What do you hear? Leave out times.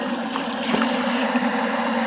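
Water from a handheld shampoo-basin sprayer running over wet hair into the basin, with fingers rubbing the scalp.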